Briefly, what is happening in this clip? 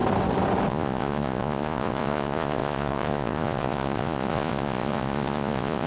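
Onboard sound of a historic formula racing car's engine driven hard.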